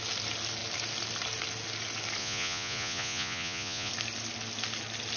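Parshe (mullet) fish pieces frying in hot oil in an aluminium kadai: a steady sizzle dotted with small crackles and spits, over a steady low hum.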